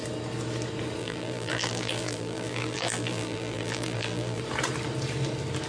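A bare hand squishing and kneading sticky cornmeal dough with raw egg in a plastic bowl, working the egg in: scattered short wet squelches and slaps, the sharpest about one and a half and two and a half seconds in. A steady low hum runs underneath.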